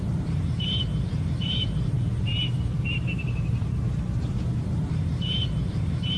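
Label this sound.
cuckoo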